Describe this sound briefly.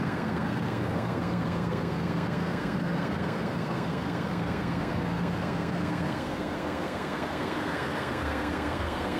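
City street traffic: car engines running as a car drives along the street, a steady hum whose pitch shifts a few times.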